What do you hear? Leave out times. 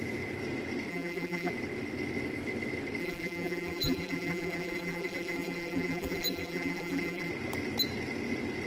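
Control board of a spot welding kit beeping as its buttons are pressed: about a dozen short high beeps at irregular intervals while the settings are stepped through. A faint steady high whine runs underneath.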